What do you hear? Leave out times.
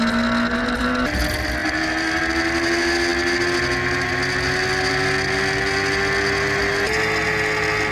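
Racing sidecar's engine at full race pace, heard onboard with wind rush.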